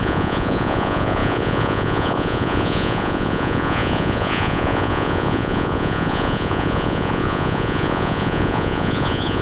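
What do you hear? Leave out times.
Riding aboard an electric indoor go-kart: a steady rumble from the kart and its tyres on the smooth track, with short, high tyre squeals several times as it takes the corners.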